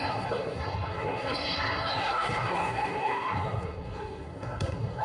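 Volleyball rally in a gymnasium: several raised young voices call out and cheer over each other, with dull thuds of the ball and one sharp smack of a hit near the end, echoing in the hall.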